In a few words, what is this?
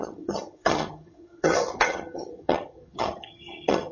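ladle stirring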